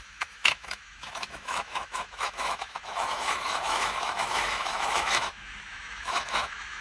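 3D-printed plastic engine-model parts and gears being handled and fitted together: scattered light clicks, then a steady faint scraping from about two and a half seconds in, lasting some two seconds, then a few more clicks.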